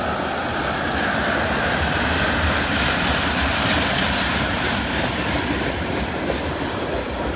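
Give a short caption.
Freight train of tank cars rolling steadily past on the rails.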